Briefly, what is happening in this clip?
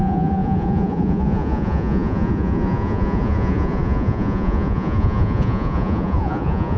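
Go-kart engine running at high revs from the driver's seat, its pitch dipping sharply several times and climbing again as the kart laps the track, over steady rumble and rushing noise.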